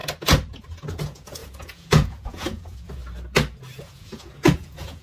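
Cardboard printer box being opened by hand: the taped top cut and its flaps pulled apart, with four sharp cardboard cracks spread over the few seconds and light rustling between them.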